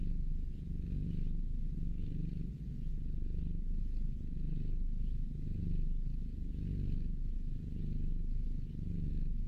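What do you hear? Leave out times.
Kitten purring continuously, a low rumble that swells and eases in a regular rhythm.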